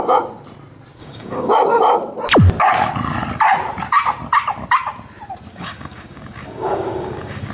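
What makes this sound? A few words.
dog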